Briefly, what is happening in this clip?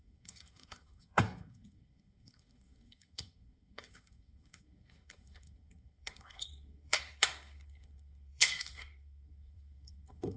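A spoon scooping guacamole from a bowl and spreading it over a bean layer in a glass baking dish: soft wet squishing, with scattered sharp taps and clicks of the spoon against the glass dish and the bowl.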